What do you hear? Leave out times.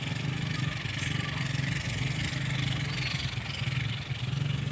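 Motorcycle engines idling and moving off at a level crossing, mixed with the running noise of a departing train.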